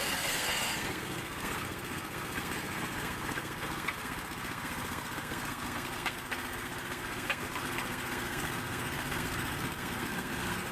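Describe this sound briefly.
Small single-cylinder stationary diesel engine running steadily, powering a concrete block press.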